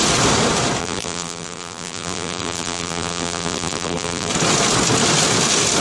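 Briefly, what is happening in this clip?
Rain on a car's windshield and roof, heard from inside.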